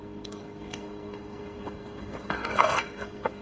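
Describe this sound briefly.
Metal spoon clinking and scraping against a ceramic bowl while the last of the fried rice is scooped up, in short irregular strokes with pauses between them.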